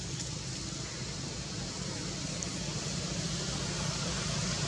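Steady low outdoor rumble with a faint hiss above it, with no distinct calls or knocks standing out.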